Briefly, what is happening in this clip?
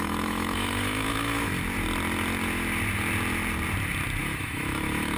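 Off-road vehicle engine heard from on board while riding over sand dunes. It runs steadily at low revs.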